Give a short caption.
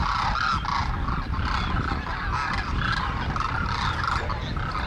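A large flock of demoiselle cranes calling without a break, a dense chorus of overlapping calls, with a steady low rumble underneath.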